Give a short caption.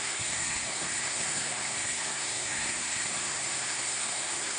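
Sawmill band resaw running and ripping long timber boards lengthwise, a steady high hiss over a constant low hum.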